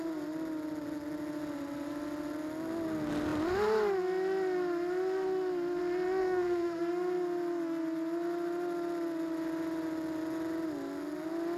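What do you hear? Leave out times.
ZMR250 quadcopter's brushless motors and propellers whining steadily, heard through the onboard 808 #16 keychain camera's microphone. The pitch wavers and dips and swoops a few times as the throttle changes.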